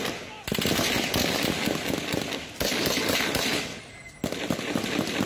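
Rapid gunfire: many sharp shots in quick succession, with short lulls about half a second in and again shortly before the end.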